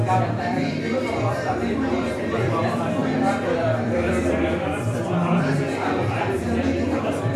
the city, the country & me: february 11, 2010
Berlin, Deutschland, 11 February 2011